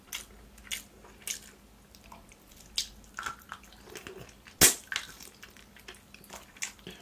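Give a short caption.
Close-miked eating by hand: fingers squishing and mixing rice with mutton curry gravy, and mouth chewing and smacking, heard as a string of short wet clicks.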